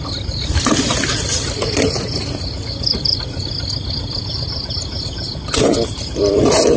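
Crickets chirping in a fast, even pulsing trill, with rustling of grass and a few light knocks; the loudest is a sharp knock about five and a half seconds in, followed by more rustling.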